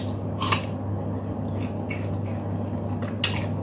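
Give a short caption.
Eating juicy melon with the fingers: a few short wet smacks and clicks over a steady low hum.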